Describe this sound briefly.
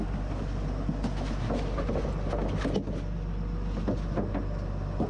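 A sport-fishing boat's engines drone steadily under a hiss of wind and water, with scattered knocks and thumps on the deck.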